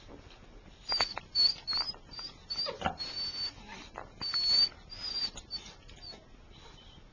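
Nursing beagle puppies squeaking: a rapid string of short, high squeaks between about one and six and a half seconds in, with faint shuffling and clicks as they jostle at the teats.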